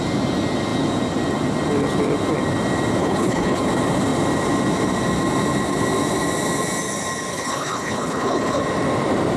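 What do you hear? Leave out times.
Hull Trains Class 802 bi-mode express train pulling out and passing close by, its running rumble topped by a steady high whine.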